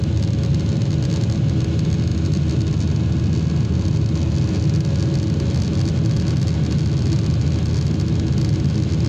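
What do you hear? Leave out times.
Airliner engine and airflow noise heard inside the cabin: a steady low rumble with a faint constant hum.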